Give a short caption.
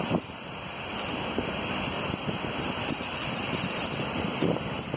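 Fire hose nozzles spraying water in a steady rushing hiss, alongside a burning hydrocarbon fire.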